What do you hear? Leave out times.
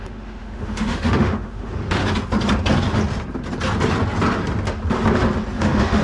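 Plastic wheelie bins being wheeled over tarmac and paving, their wheels and lids rattling in an irregular clatter.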